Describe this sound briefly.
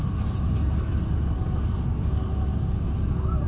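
Passenger train running at speed, heard from inside the carriage: a steady low rumble of wheels on the track with a faint steady whine above it.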